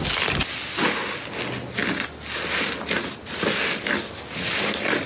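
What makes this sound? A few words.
slime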